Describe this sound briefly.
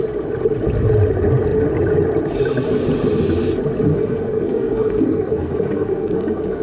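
Underwater sound through a diving camera: a steady low drone with a scuba diver's regulator breathing. There are three short hissing inhalations and low rumbles of exhaled bubbles.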